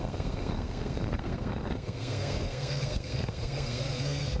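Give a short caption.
Drone's electric motors and propellers whirring steadily in flight, heard loud and close from a GoPro hanging beneath it, the hum shifting in pitch and level now and then as it manoeuvres.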